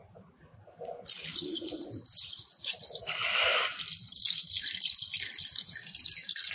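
Evapo-Rust rust remover being poured into a container, starting about a second in and running on with short breaks.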